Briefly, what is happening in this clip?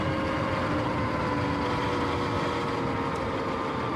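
Sur-Ron X electric dirt bike under way: a steady whine from its electric motor and chain drive over tyre and wind noise.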